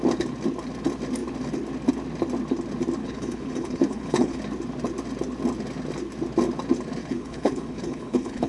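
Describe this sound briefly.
Water at a good rolling boil in a Topwit glass electric kettle: a low, steady bubbling rumble crowded with quick irregular pops.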